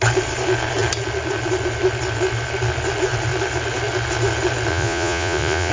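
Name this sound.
stand mixer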